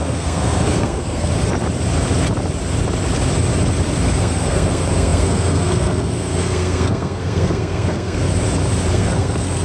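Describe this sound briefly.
Truck engine running hard at speed, heard from inside the cab, with a steady low drone mixed with wind and road rush.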